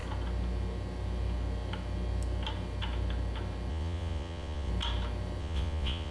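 Scattered light metallic clicks as a nut is turned by hand onto a quad axle spindle whose damaged threads have just been cleaned up with a thread chaser, over a steady low hum. The sharpest click comes about four and a half seconds in.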